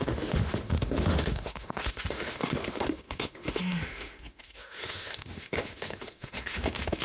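Irregular rustling, scraping and clicks from handling a boxed wrestling action figure's packaging as it is struggled open, with bumps from the handheld camera being jostled and a couple of sharper knocks near the end.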